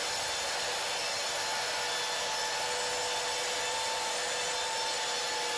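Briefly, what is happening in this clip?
Corded circular saw running and cutting through an MDF sheet, a loud steady whine over the noise of the cut.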